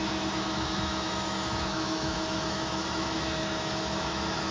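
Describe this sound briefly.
Table-mounted router running steadily with a constant hum, its bearing-guided flush-trim bit trimming the edge of an MDF panel fed along it.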